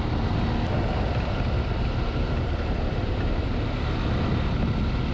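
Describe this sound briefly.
BMW F700GS parallel-twin engine running under way, its pitch drifting gently up and down through the bends, mixed with wind rushing past the rider.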